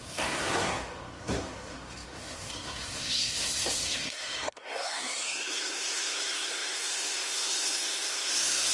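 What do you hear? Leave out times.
A long wooden moulding slides and rubs against the miter saw's fence and table as it is measured and set in place.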